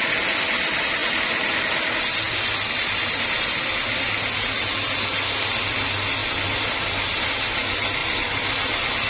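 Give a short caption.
Band sawmill blade cutting lengthwise through a large teak log, making a loud, steady hissing rush of sawing.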